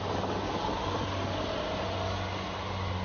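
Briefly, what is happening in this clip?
Kubota DC70 Plus combine harvester running steadily while cutting rice: a constant engine and threshing drone.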